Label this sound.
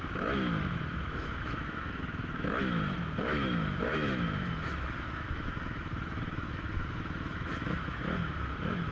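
motocross bike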